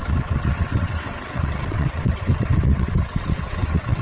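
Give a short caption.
Heavy truck engine running steadily.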